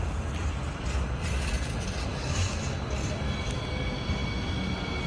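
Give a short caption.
NJ Transit Hudson-Bergen Light Rail car, a Kinki Sharyo low-floor light-rail vehicle, passing close by on street track. Its wheels on the rails make a steady rumble, with a thin high whine over it.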